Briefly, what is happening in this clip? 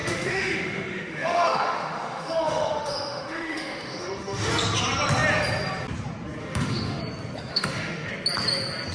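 Basketball game in a large sports hall: the ball bouncing on the court with repeated sharp knocks, shoes squeaking briefly, and players' voices calling out, all echoing in the hall.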